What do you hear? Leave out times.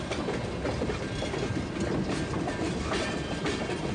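Freight train cars, tank cars and covered hoppers, rolling steadily past.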